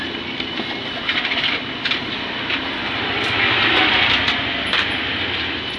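Scattered light clicks and scratches of a kitten's claws and a hand on a plastic tablecloth as the kitten pounces and paws. A rushing noise swells and fades around the middle.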